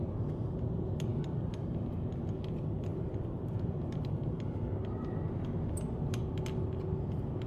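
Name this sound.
socket tool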